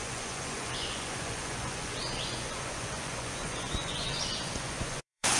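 Woodland background hiss with three or four short, high bird calls. Near the end, after a brief gap, the louder steady rush of a shallow creek running over rocks.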